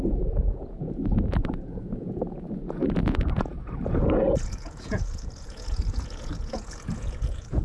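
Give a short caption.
Muffled low rumble of a camera held underwater.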